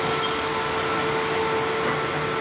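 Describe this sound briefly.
Heavy demolition excavators at work.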